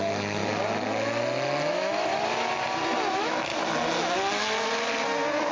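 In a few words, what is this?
race car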